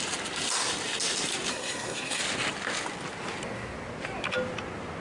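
Dry rustling and scattered crackling clicks of papery garlic heads being pulled from a hanging dried bunch, and of dried chilli peppers being handled, with a sharp snap about a second in.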